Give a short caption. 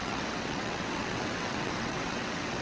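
Steady rush of water from Brooks Falls and the river below it, an even unbroken sound with no rhythm.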